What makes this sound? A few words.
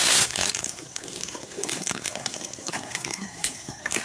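rustling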